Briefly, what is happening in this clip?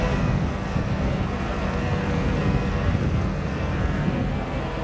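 A diesel engine on a Mack boom truck running steadily, with a steady whine over it for much of the time.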